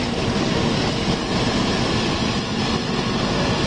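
Air ambulance helicopter running on the ground after landing: a steady, loud whine of turbine engines and rotor.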